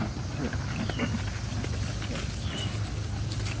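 Horses at a fence chewing corn husks, with faint crunching and ticking, and a few short, high bird chirps over a steady low hum.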